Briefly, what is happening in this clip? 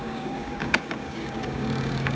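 A 1:24 scale electric model tram's motor and gearbox whining steadily, getting louder as it approaches and passes.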